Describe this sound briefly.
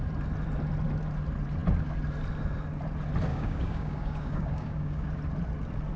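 A 150 hp outboard motor idling with a steady low hum, under a wash of wind and water noise.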